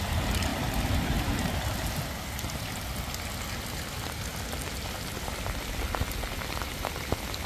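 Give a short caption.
Rain falling steadily, with scattered taps of drops.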